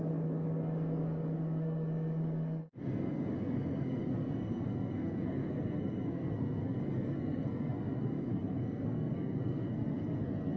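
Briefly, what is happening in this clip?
Jet airliner cabin noise heard from a window seat over the engine: a steady engine rumble with a constant low hum while flying low over the city.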